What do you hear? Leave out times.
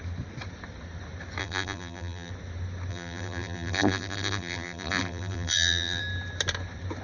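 Handling noise from a small box of Palo Santo incense sticks being opened and a stick taken out.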